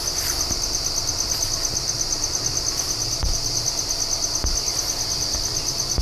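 A steady, high insect trill of fast, even pulses runs in the background, with four short clicks in the second half.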